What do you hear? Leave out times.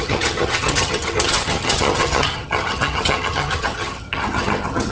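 Continuous scratchy rubbing of a plastic-backed decor transfer sheet being rubbed down against a deeply grooved barnwood board, with a few sharper scrapes.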